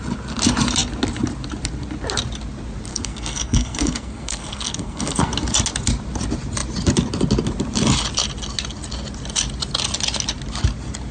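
Small plastic clicks and rattles of a Transformers action figure's parts being folded and pushed into place by hand, coming irregularly throughout.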